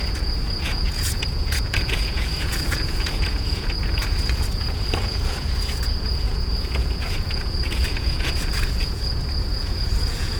acacia tree, Piramida, Slovenia - listening to paper, moved by wind
strips of paper on the branches of acacia in bloom, spoken words, crickets, meadow, flies, winds sounding strips of paper
Vzhodna Slovenija, Slovenija, June 2013